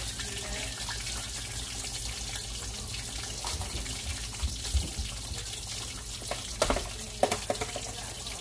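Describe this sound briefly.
Swai fish fillets frying in hot olive oil in a skillet, giving a steady sizzle.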